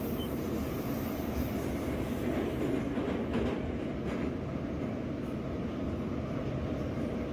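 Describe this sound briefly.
Metro train running through a tunnel, heard from inside the car: a loud, steady rumble with clicking and rattling from the wheels on the rails.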